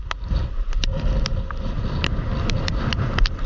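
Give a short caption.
Water splashing and slapping against a stand-up paddleboard as it moves through small sea waves, over a steady low rumble of wind on the microphone, with scattered sharp clicks.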